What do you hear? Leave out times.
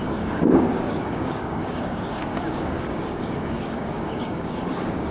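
Small birds chirping faintly over a steady background hiss.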